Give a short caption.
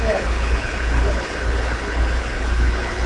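Steady whirr of an electric hair appliance running close by, with an uneven low rumble underneath.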